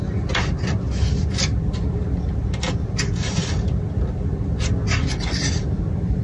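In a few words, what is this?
model parts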